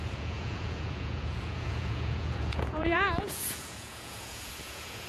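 Class 68 diesel locomotive running through the platform, with a steady low engine rumble that drops away about three and a half seconds in as it passes. A short voice is heard around two and a half seconds in.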